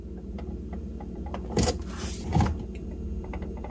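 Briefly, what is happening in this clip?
A few soft knocks and clicks.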